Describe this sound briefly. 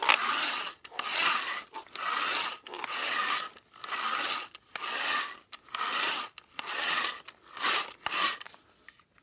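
Manual hand drill boring, in repeated rasping strokes.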